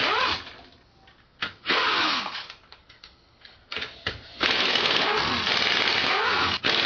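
Pneumatic impact wrench running in several bursts as it spins lug nuts off a Honda Civic's rear wheel. Each burst is a loud rattle whose whine falls in pitch as the motor winds down after the trigger is let go.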